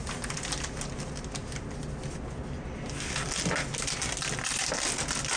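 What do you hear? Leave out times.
Foil wrappers of 2019 Panini Prizm Baseball hobby packs crinkling as a stack of packs is handled.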